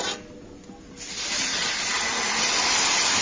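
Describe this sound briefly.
Dosa batter sizzling steadily on a hot iron tawa set on high flame as it is poured on.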